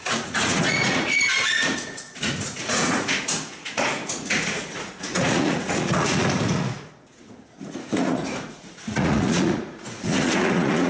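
Wooden cabinet panels being wrenched off and pulled apart during demolition: wood cracking and scraping, boards knocking together, in several loud bouts, with brief squeaks about half a second in.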